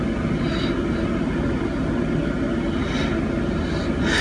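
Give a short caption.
Steady low background hum of room noise, even throughout with no distinct events.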